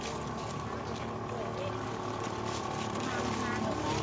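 Crowd chatter, several people talking at once in the background, over a steady low mechanical hum.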